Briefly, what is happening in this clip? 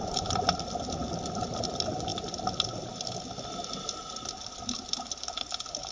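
Underwater sound through a diving camera.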